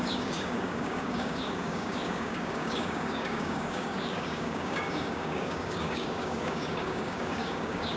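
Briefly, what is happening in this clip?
Light rain falling steadily outdoors, with a small bird giving short, high chirps again and again over it.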